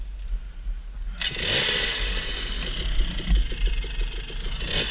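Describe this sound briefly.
Dirt bike engine revving in bursts, its pitch rising and falling as the bike is worked up over rocks, with clattering and scraping.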